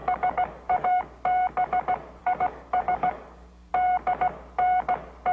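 Morse code beeps, a single steady tone keyed in short and long pulses spelling out SOS (dot-dot-dot, dash-dash-dash, dot-dot-dot). The signal is sent twice, with a pause of about a second and a half between.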